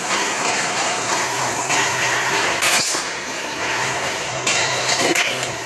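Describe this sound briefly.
Cable tray roll forming machine running, a steady low hum under constant mechanical noise.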